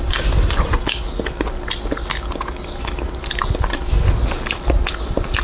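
Close-miked chewing of a soft, flaky custard-filled pastry with a mochi layer: many small wet clicks and smacks of the mouth, scattered irregularly.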